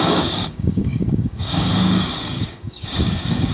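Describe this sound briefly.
Cordless drill driving self-drilling screws into corrugated steel sandwich roof panels. It runs in three stretches.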